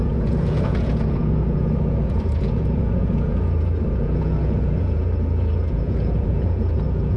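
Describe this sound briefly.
Polaris RZR Pro XP side-by-side's turbocharged twin-cylinder engine running steadily under way on a trail, its pitch stepping up and down as the throttle changes.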